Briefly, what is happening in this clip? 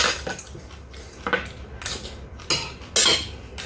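Metal chopsticks clinking against a stainless steel bowl and plastic food container: about five short, sharp clinks.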